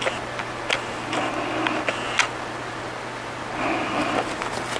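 Handling noise from a hand-held camera: a few scattered light clicks, the sharpest about two and a half seconds in, with faint rustling between them.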